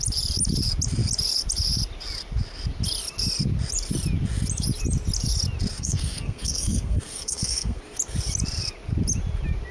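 Norway lemming squeaking angrily: a rapid run of short, high-pitched squeaks at one pitch that goes on for about nine seconds, then only a couple more near the end. This is the lemming's defensive call. Low, irregular rumbles run underneath.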